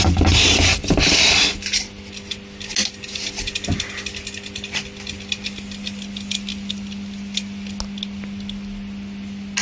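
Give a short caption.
Old washing machine motor running loudly.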